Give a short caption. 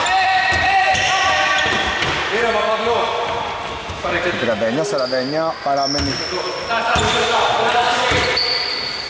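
A basketball bouncing and being dribbled on a wooden court during play, with players' shouts and calls, all echoing in a large sports hall.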